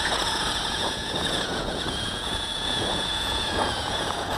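Toy RC snowmobile's small electric motor and track drive running with a thin, steady high whine as it crawls slowly through snow.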